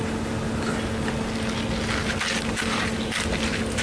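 Three sharp clicks and knocks in the second half, from a window screen frame being pushed and pried into the side-door window opening of a van, over a steady low hum.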